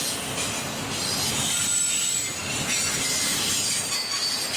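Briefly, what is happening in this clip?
Freight train cars rolling past, with steady wheel noise, repeated clicks, and short high-pitched squeals from the wheels throughout.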